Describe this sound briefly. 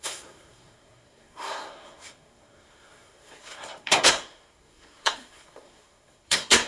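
A door or cabinet being handled and shut in a small bathroom.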